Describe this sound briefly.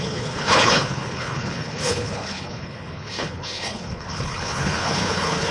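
Heavily loaded Ashok Leyland 12-wheeler truck's diesel engine labouring slowly uphill, with a wavering whine from the axle.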